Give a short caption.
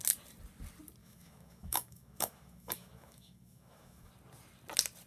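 Homemade glue-and-detergent slime being squished, stretched and poked by hand, giving irregular sharp clicks and pops, over a steady low hum of background noise.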